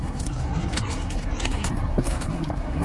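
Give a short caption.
Small metal objects jingling and clicking in quick, irregular bursts as hands handle them inside a car, over the low steady rumble of the idling engine.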